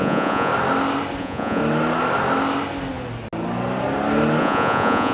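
Recorded car engine revving sound, climbing in pitch in three repeated runs, with an abrupt break about three seconds in.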